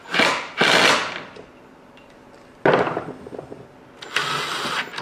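Four short bursts of harsh, rattling tool noise as stainless steel hex bolts are driven through heavy-duty 600 lb drawer slides into pine boards. The third burst starts suddenly, and there are quiet gaps between the bursts.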